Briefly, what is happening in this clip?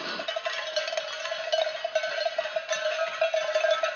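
Many cowbells on a herd of cattle clanking together without pause as the animals walk past.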